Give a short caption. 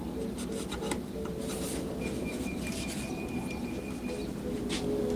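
A cloth rubbing over a painted locomotive body panel in short, uneven wiping strokes.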